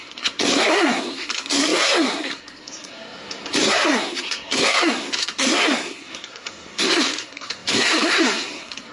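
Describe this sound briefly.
Metal parts being pulled out of a 6T45E automatic transmission's valve body by hand, with about a dozen short ringing metallic clinks and rattles spread over the stretch.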